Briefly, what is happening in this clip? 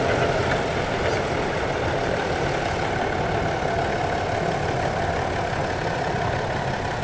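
Sugar cane railway diesel locomotive running steadily, hauling a rake of cane bins. Late on its horn gives two short toots.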